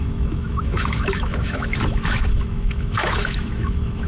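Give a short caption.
A spotted seatrout released over the side of a kayak.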